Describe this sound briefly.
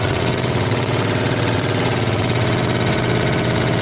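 Citroën 2CV's air-cooled flat-twin engine running, fitted with a newly replaced cooling fan.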